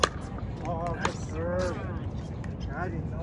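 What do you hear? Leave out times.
Pickleball paddles striking the hard plastic ball.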